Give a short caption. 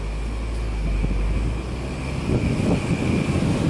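Street traffic at a junction heard from the upper deck of a Hong Kong double-decker tram.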